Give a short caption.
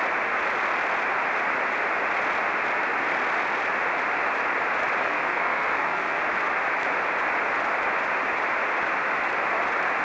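Steady hiss from a Yaesu FT-897 receiver in single-sideband mode, tuned to the FO-29 satellite's 70 cm downlink through a home-made quadrifilar helix antenna. The hiss is cut off sharply at the top by the receiver's filter, and no clear signal stands out.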